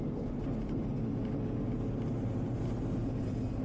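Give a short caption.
Mitsubishi Fuso Aero Midi MK bus's 6M61 inline-six diesel running under way, heard from inside the cabin.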